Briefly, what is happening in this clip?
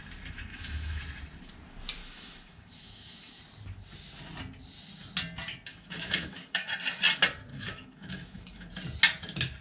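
Hand tools and metal bicycle parts clinking, clicking and scraping in irregular bursts during bicycle repair work.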